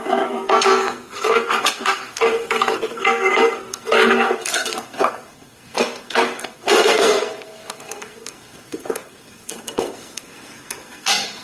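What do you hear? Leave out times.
The metal case of a Precisa 102-1 adding machine being lowered over the mechanism and fitted back onto the base.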